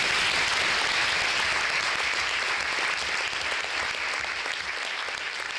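Audience applauding: a dense, steady clapping that starts abruptly and slowly tapers off.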